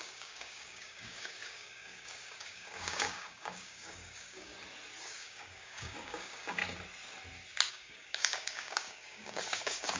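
Origami paper being folded and creased by hand on a tabletop: soft rustles and slides of the paper, with a run of quick crisp crinkles and taps near the end.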